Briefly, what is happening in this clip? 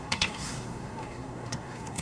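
Fillet knife cutting and scraping through a triggerfish's tough hide on a wooden cutting board: a scattering of short scratchy clicks and scrapes.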